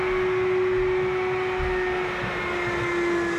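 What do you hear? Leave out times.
Bucket-top wet/dry shop vac running steadily, sucking up standing water from a floor.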